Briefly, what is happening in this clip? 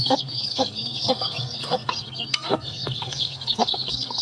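A flock of young chicks peeping continuously, a dense chorus of many short high-pitched peeps overlapping, with frequent sharp taps of beaks pecking at the feed trough. A steady low hum runs underneath.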